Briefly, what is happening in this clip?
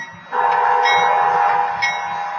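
Diesel locomotive air horn of BNSF 6999 sounding a string of blasts as it pulls slowly into the grade crossing.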